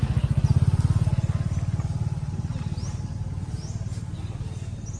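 A motorbike engine running, loudest about a second in and then slowly fading, with a few short high chirps over it.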